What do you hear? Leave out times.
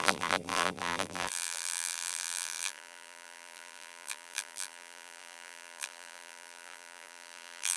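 HP Envy 6032 inkjet printer starting a print job.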